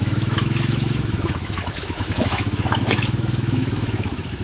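Shallow muddy water splashing and sloshing as hands and legs move through it, over the steady, fast-pulsing low hum of a small engine running nearby.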